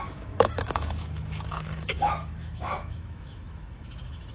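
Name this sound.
plastic lid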